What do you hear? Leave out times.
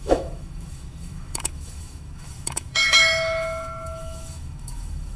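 Stainless steel kitchen vessels striking each other and ringing like a small bell.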